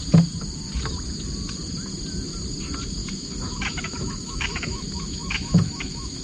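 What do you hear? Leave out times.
Steady high-pitched drone of insects.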